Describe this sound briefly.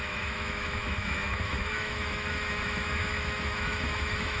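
A-Stock hydroplane's racing outboard motor running steadily at race speed.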